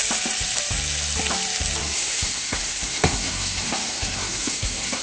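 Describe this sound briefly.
Chopped onions and green chillies sizzling in hot oil with fenugreek leaves in an aluminium pressure cooker, a steel spoon clinking and scraping against the pot as they are stirred.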